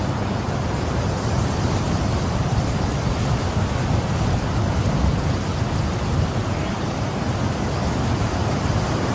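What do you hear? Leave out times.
Wind blowing: a continuous rushing noise that swells and eases in gusts.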